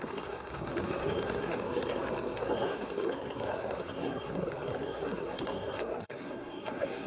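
Measuring wheel rolling along asphalt, a steady whirring rattle, with faint short high beeps recurring every second or so and a brief click or two near the end.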